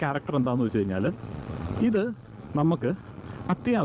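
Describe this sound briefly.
A man talking in bursts throughout, over a steady low vehicle and road noise from the ride.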